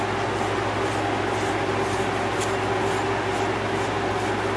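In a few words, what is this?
dog brush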